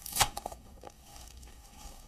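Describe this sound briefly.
Close-miked eating sounds: soft biting and chewing of a cream-filled taiyaki fish cake.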